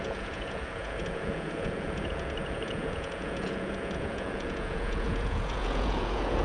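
Riding noise of a Xiaomi Mi Pro 2 electric scooter: steady hiss of the tyres on asphalt and rattle of the ride, with a low wind rumble on the microphone that swells about five seconds in and eases near the end.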